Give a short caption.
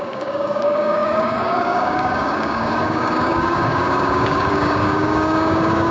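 Sur-Ron electric dirt bike's motor and drive whining, rising in pitch as it speeds up.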